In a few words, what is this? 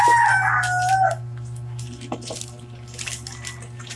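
rooster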